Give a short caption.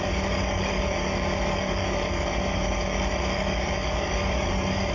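Small aircraft's engine and propeller running steadily in level flight at a constant pitch, with a low rumble underneath.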